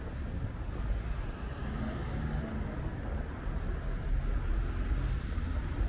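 City street noise: a steady low rumble of traffic, with wind buffeting the microphone.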